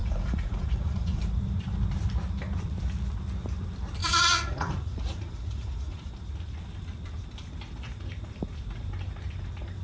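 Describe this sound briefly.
Sheep bleating.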